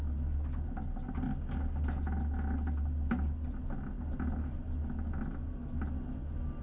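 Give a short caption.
ČKD Tatra T6A5 tram running, heard from the driver's cab.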